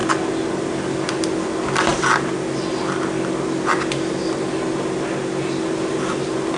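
Hands handling a small cardboard box: a few light taps and knocks, the loudest a quick cluster about one and a half seconds in, then a rustle of paper near the end, over a steady hum.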